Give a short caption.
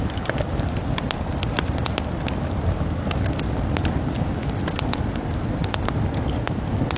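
Wood campfire crackling, with sharp pops scattered irregularly through it.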